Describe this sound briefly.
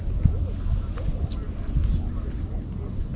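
A fishing rod cast.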